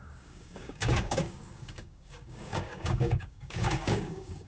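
Large wooden drawers being pulled open and pushed shut: a string of knocks and sliding scrapes starting about a second in.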